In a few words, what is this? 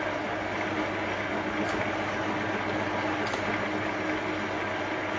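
lathe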